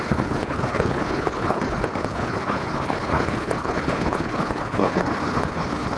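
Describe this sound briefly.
Steady wind rush and road noise of a motorcycle at speed, heard through a microphone inside the rider's helmet: an even, unbroken hiss.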